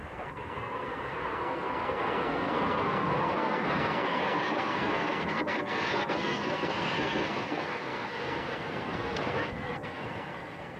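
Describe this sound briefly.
Amtrak passenger train hauled by an AEM-7 electric locomotive passing close at speed.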